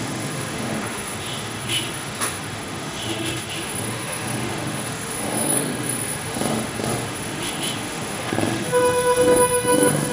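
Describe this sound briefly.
Road traffic running past.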